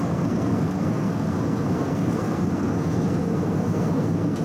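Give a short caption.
Steady cabin drone of an Airbus A319-111 in flight, heard from a window seat over the wing: the low, even rumble of its CFM56-5B engines and airflow over the fuselage.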